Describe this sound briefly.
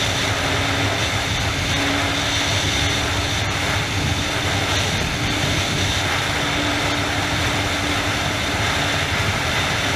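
Sport motorcycle cruising at steady highway speed: a continuous engine drone under heavy wind rush, with the engine tone drifting slightly as the speed changes.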